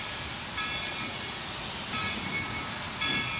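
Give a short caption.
Steam locomotive departing.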